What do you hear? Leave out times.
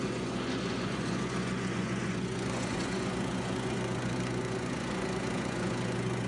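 Giant Mow walk-behind mower's engine running steadily on its first run after a deck belt replacement.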